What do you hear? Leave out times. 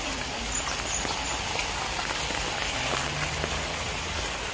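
Spring rain falling on lotus leaves and pond water: a steady hiss with scattered single drops ticking close by.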